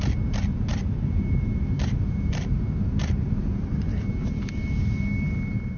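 Low, steady rumble of a jet bomber's engines as it climbs away after takeoff, with camera shutters clicking every half second or so and a faint steady high tone. The sound cuts off abruptly near the end.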